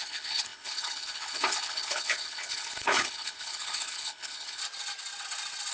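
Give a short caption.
Parts of a Singer 29K33 cobbler's sewing machine being fitted by hand: small metal clicks, rattles and rubbing.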